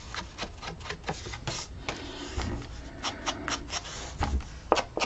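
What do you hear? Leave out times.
Small ink blending tool being brushed along the edges of cut scrapbook paper pieces to ink them.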